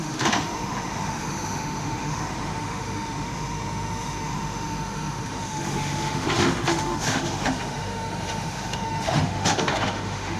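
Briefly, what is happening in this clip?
JCB 3DX backhoe loader's diesel engine running steadily under load as the backhoe digs, with a steady high whine that comes and goes.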